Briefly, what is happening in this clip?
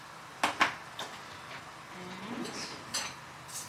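Cutlery and dishes clinking on a kitchen counter: a few sharp clicks.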